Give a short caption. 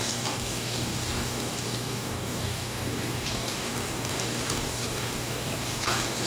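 Red rubber spatula stirring a thick, wet mashed-potato mixture in a coated pot: faint soft squelching and scraping.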